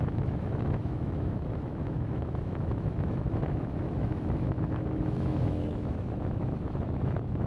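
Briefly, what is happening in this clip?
Steady wind buffeting the microphone over the running engine and tyre noise of a motorcycle cruising at highway speed.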